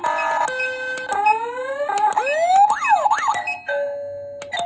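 HTZSafe wireless motion-alert receiver playing one preset alert tone after another as its button steps through them: a chime-like chord, then rising sweeps, a short siren-like up-and-down warble near the middle, and steady beeps near the end.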